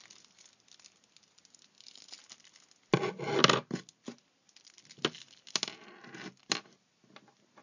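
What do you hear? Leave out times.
Plastic candy packaging for Sixlets being torn and crinkled open, in several rustling bursts.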